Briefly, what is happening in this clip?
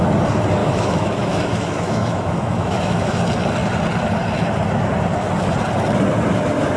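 Combine harvester and tractors running steadily while harvesting corn, engines and harvesting gear giving a loud steady mechanical drone, the sound changing abruptly several times.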